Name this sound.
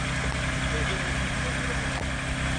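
tractor engine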